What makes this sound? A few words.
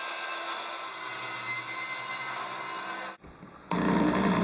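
circular saw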